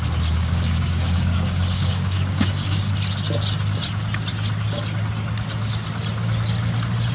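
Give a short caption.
Outdoor ambience: a steady low drone like a distant engine, under many short high-pitched chirps scattered throughout.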